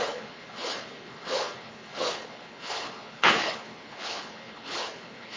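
Rubber-bristle broom dragged in repeated strokes across a woven rug, pulling up embedded cat fur; a steady scraping rhythm of about one and a half strokes a second, with one sharper, louder stroke a little past halfway.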